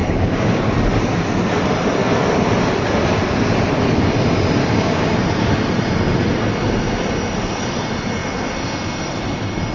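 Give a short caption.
The Airbus A380-800's four jet engines on a landing approach.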